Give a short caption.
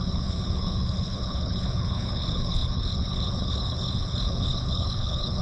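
Steady insect chorus at dawn: an even, high-pitched trilling that holds on two pitches throughout, over a low steady rumble.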